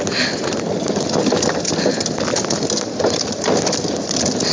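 Plastic wheels of a toddler's ride-on toy car rolling over a concrete sidewalk: a rough rumble with scattered small clicks and one sharper knock about two-thirds of the way through.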